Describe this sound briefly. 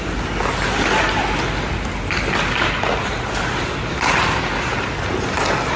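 Youth ice hockey play: skate blades scraping and carving on the ice in a steady hiss with repeated scraping swells, broken by several sharp clacks of sticks and puck.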